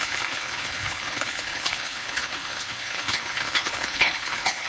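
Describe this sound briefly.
Bok choy, onion and carrot sizzling steadily in a hot wok.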